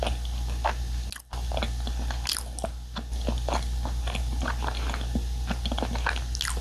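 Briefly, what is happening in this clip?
Close-miked chewing of a soft, chewy cream-cheese-filled chapssaltteok, a glutinous rice cake: wet mouth sounds with frequent sharp smacks and clicks. A steady low hum runs underneath.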